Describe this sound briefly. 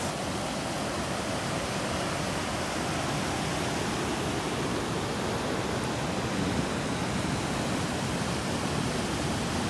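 Amnicon River waterfalls running fast and high.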